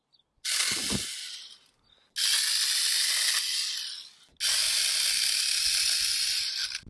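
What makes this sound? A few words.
chainsaw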